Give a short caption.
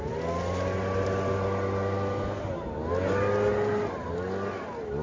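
Gas-powered leaf blower engine throttled up and down over and over.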